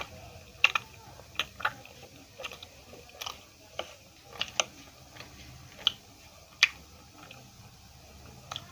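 Close-up chewing of aloo paratha: wet mouth clicks and smacks, sharp and irregular, one or two a second.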